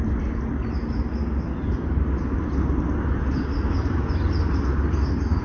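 Steady low outdoor background rumble with faint, high bird chirps scattered through it.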